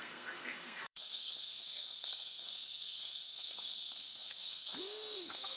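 Murmur of voices indoors for about a second, then an abrupt cut to a loud, steady, high-pitched outdoor chorus of insects.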